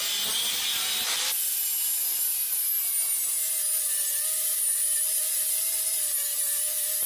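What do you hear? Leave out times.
Angle grinder with a thin abrasive cut-off disc cutting through steel angle iron clamped in a bench vise.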